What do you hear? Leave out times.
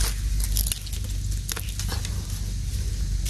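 Dry, burnt bamboo stalks and leaves rustling and crackling as a hand pushes through them, with scattered small snaps, over a steady low rumble.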